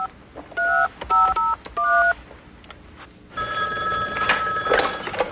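A touch-tone telephone dialing a number: a quick run of about six two-tone beeps. About a second later a telephone bell rings once, for about two seconds.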